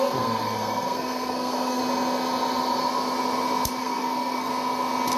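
Electric hot-air popcorn maker running, its fan giving a steady whirring hum as the kernels heat. A single sharp pop comes about four seconds in and a fainter one near the end, as the first kernels begin to pop.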